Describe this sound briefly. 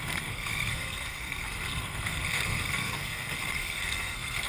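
Water rushing and splashing along the hulls of a Hobie 21SE catamaran under sail, with wind rumbling on the microphone. A few short sharp slaps stand out.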